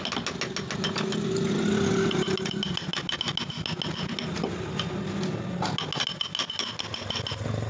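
Hand woodcarving tools working a wooden panel: quick clicking scrapes of a gouge, then a rasp drawn back and forth across the carved edge. A steady low engine-like hum runs underneath.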